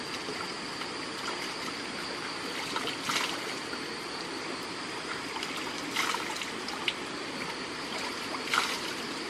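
Small forest stream running over rocks, with hands splashing and scooping the water three times, about 3, 6 and 8 seconds in.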